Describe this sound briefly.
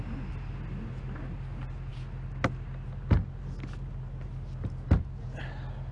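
A rope bow line being handled across a boat's fibreglass foredeck, giving a few sharp knocks against the deck.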